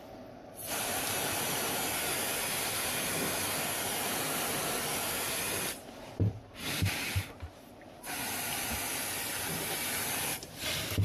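Can of freeze spray hissing in bursts onto a shorted logic board, sprayed to frost it so the shorted chip shows itself. First a long burst of about five seconds, then several shorter ones, with a few sharp knocks in between.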